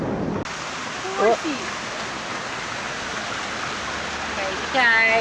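Steady splashing rush of fountain water, starting abruptly under half a second in after a brief stretch of louder street noise.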